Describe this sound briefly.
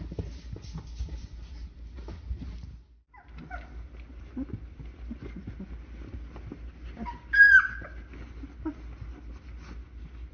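Young Doberman puppies, about two and a half weeks old, giving small scattered squeaks and whimpers while they move about on soft bedding.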